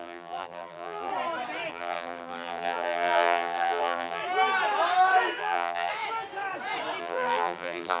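Several voices calling and shouting over one another during play in an Australian rules football match, loudest around the middle.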